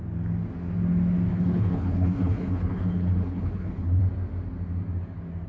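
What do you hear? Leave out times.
A baby monkey gives one short squeak that falls in pitch.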